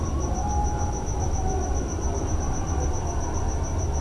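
A cricket chirping faintly in the background in a steady, high, evenly pulsed trill of about eight pulses a second, over a faint low hum.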